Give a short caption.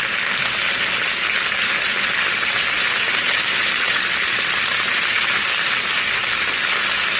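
Chicken pieces sizzling in an aluminium pot, a steady frying hiss with no breaks. The chicken is being seared in the pot before the soup is made, to cook off its raw smell.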